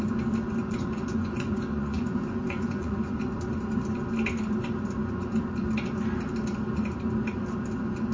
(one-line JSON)
{"title": "Krzywy Las, Poland - Pipe / Crooked Forest", "date": "2016-07-20 16:22:00", "description": "Pipe from municpal heating system in the Crooked Forest between Gryfino and Szczecin", "latitude": "53.21", "longitude": "14.48", "altitude": "5", "timezone": "Europe/Warsaw"}